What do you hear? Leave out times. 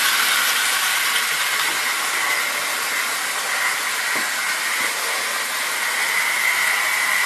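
OO gauge model train running round the layout: the locomotive's small electric motor whining steadily over the hiss of wagon wheels rolling on the track, the whine growing stronger and weaker as it goes.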